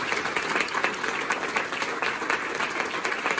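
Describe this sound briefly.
Theatre audience applauding, dense steady clapping.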